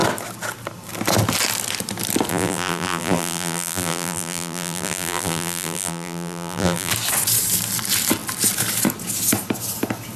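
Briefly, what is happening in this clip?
Cardboard firework packaging and paper-wrapped colour salute bangers rustling, crinkling and clicking as they are handled and one is pulled out of its tightly packed box, in irregular spurts of sharp clicks and rustles.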